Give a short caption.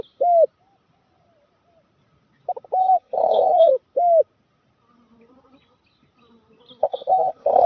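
Male spotted dove (tekukur) giving its cooing call.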